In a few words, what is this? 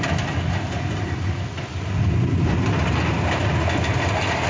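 thunderstorm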